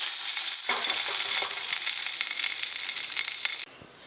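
Hot oil tempering of mustard seeds and curry leaves sizzling in a pot of curry as it is stirred with a ladle, with small scraping clicks. The sizzle cuts off suddenly near the end.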